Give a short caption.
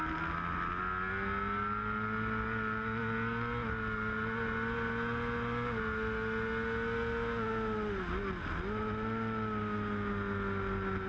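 750cc superbike engine heard from onboard at racing speed, revving up through the gears with quick upshifts.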